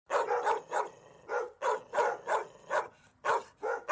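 A dog barking over and over in quick, even barks, about three a second, starting a moment after a brief silence.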